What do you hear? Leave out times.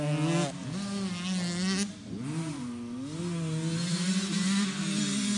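Dirt bike engines revving on a motocross track, the pitch climbing and falling again and again with bursts of throttle through turns and over jumps. The sound changes abruptly a few times as one ride gives way to another.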